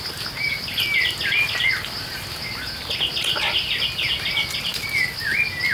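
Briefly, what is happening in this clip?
Forest ambience: a steady, high, pulsing insect drone.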